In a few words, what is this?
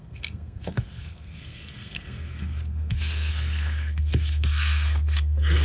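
paper rubbing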